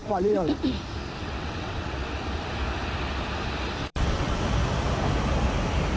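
Steady outdoor traffic noise, a low rumble with hiss, from roadside footage near the airport, with a brief cut-out about three and a half seconds in.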